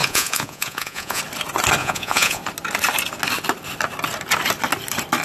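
Irregular small clicks and crackles of copper wire windings and a plastic housing being handled and pried apart, as the coils are worked out of a tube TV's deflection yoke, with a sharper snap about one and a half seconds in.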